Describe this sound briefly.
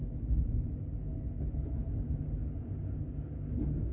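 Electric tram running along street track: a steady rumble of wheels and running gear.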